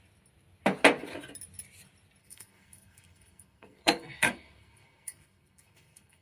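Metal kitchenware clinking and rattling in two short clusters, one about a second in and one about four seconds in, each ringing briefly.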